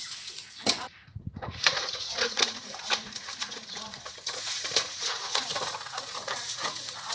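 Hands scrubbing slippery fish pieces with coarse grains in a stainless steel bowl: wet rubbing and scraping with many small clicks and knocks as the fish and hands hit the metal.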